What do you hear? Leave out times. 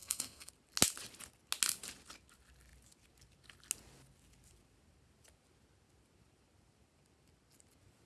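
Clear glitter slime being stretched and pulled by hand.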